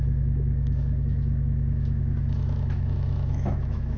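Patrol boat's engines idling with a steady low rumble, with a few light knocks of footsteps on the deck.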